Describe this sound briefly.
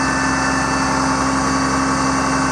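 Caterpillar C7 diesel engine of a Freightliner M2 bucket truck idling steadily while the aerial boom is raised, a constant engine hum with steady tones over it and no change in speed.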